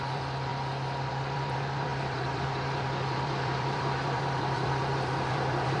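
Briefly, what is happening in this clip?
Diesel engine of a Faur LDH diesel-hydraulic shunting locomotive running under load as it hauls a train of hopper wagons, a steady low hum with a faint high whine, growing gradually louder as it approaches.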